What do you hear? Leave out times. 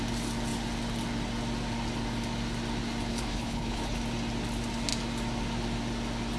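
Rice cakes frying in a nonstick pan: a steady sizzle over a constant low hum, with a few light taps of a spatula.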